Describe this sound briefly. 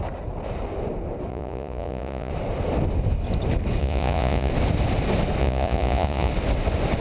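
Airflow buffeting a GoPro's microphone during a tandem paraglider flight.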